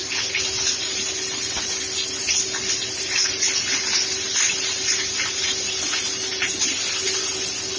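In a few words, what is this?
frying food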